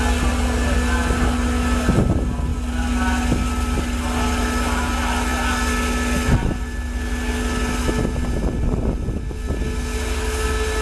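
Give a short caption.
SRT CSR diesel-electric locomotive 5103 running at low power while it shunts slowly, its engine giving a steady hum over a heavy low rumble.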